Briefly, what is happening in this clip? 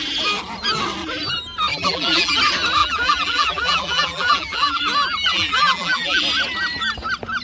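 A flock of gulls calling, many harsh overlapping calls at once.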